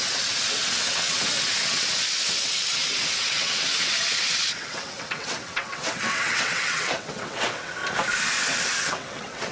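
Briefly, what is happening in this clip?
AD60-class Beyer-Garratt steam locomotive 6029 venting steam from its cylinder drain cocks.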